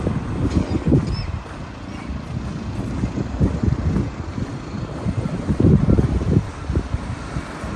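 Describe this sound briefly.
Outdoor street ambience: a low traffic rumble with wind buffeting the microphone.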